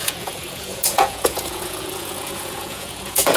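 Plastic Beyblade Burst spinning tops on a stadium floor: a low steady whir, with a few sharp clicks about a second in, then a burst of dense clattering near the end.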